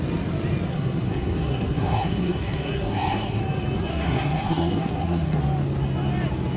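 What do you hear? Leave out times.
A pack of motorcycles running together close by, a dense, steady engine rumble.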